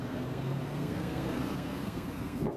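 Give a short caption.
Scania K410EB6 coach's 13-litre six-cylinder diesel engine pulling away from a stop, a steady low drone as it moves off.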